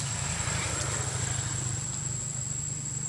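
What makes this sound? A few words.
motorbike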